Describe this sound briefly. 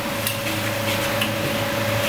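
Metal spatula clanking and scraping against a large steel wok in irregular strikes during stir-frying, over a steady mechanical hum from the kitchen.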